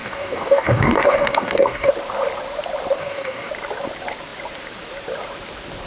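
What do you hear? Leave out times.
Muffled water sloshing and gurgling around a submerged camera, with bursts of sharp clicks and knocks separated by quieter stretches.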